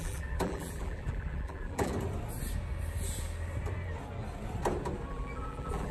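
Heil front-loader garbage truck's diesel engine running steadily, with four sharp metal clanks and bangs from its body and container.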